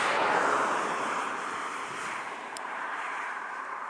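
Boeing 767-300's Rolls-Royce RB211 turbofans on final approach: a broad jet rush that swells to its loudest about half a second in and then eases.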